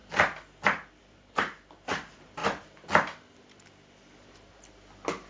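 Kitchen knife chopping sauerkraut on a wooden cutting board: six sharp chops at about two a second, a pause, then one more chop about four and a half seconds in and a few light taps.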